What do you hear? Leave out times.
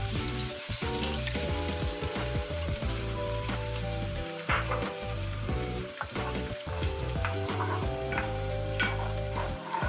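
Sliced green chili peppers, and later eggs, sizzling in cooking oil in a nonstick frying pan, with scrapes and taps of a wooden spatula stirring them.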